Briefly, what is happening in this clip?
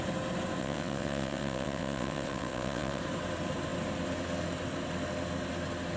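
Kubota DC-93 combine harvester running under load as it cuts lodged rice: a steady, loud engine-and-threshing-machinery drone with a constant whine over it.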